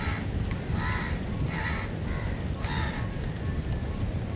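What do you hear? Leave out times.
A bird calling again and again, about a dozen short calls in three spells, over a steady low background rumble.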